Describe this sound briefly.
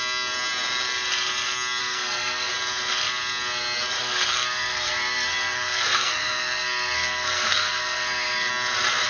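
Remington Wetech PF7580 foil shaver running with its stubble guard fitted, a steady electric buzz crossed by frequent short scratchy rasps as the head is moved over the stubble on the jaw and neck.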